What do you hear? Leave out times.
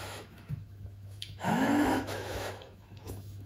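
People chewing noodles at the table.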